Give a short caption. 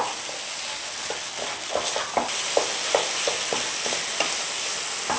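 Chicken in a thick onion and tomato curry paste sizzling in a frying pan while a wooden spatula stirs and scrapes through it.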